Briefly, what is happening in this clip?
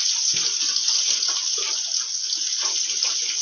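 Chopped onion sizzling in hot oil in a karahi, the sizzle slowly dying down as it fries, with a metal spatula scraping and clicking against the pan.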